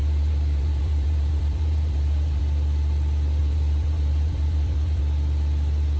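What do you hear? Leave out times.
Steady, loud drone of a light high-wing airplane's engine and propeller in level flight, heard inside the cabin.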